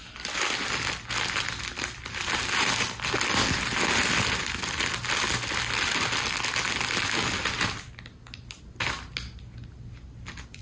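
Clear plastic packaging bag crinkling as it is handled and torn open. The rustle runs for about seven seconds, is loudest in the middle, and stops near the end; a few soft clicks follow.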